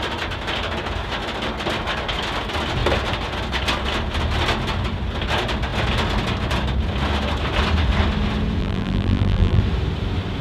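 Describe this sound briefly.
Heavy rain pattering densely on a moving car, many fine drop ticks over the low rumble of the engine and tyres on a wet road.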